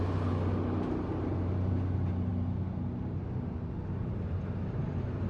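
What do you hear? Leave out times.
Komatsu PC200 hydraulic excavator's diesel engine running steadily as it works.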